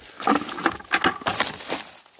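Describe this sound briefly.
Crackling and rustling of dry leaves and twigs on the forest floor, in clusters of sharp snaps.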